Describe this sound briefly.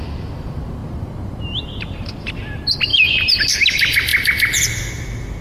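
Common nightingale singing.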